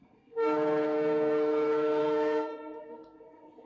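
A loud, steady horn blast at one unchanging pitch, about two seconds long, starting about half a second in and cutting off, with a short fading tail.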